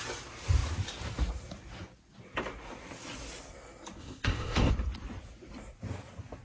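Knocks and thumps of someone moving through a camper's bathroom doorway, in a small room. A soft rustle comes at the start, and the loudest sounds are two sharp knocks close together about four seconds in.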